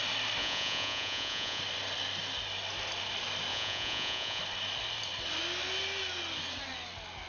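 Electric drill running steadily as it bores a hole through a wooden plank, then dying away near the end.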